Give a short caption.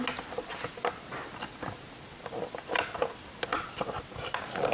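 Irregular small clicks and taps scattered throughout, with faint low voices now and then.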